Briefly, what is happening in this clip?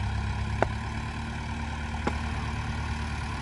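Diesel farm tractor engine running steadily.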